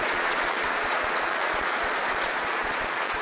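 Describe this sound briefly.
A congregation applauding steadily.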